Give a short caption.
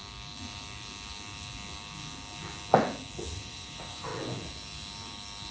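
Permanent makeup tattoo machine running with a steady, faint, high buzz as its needle works pigment into the lower lash line. A few short sharp sounds break in.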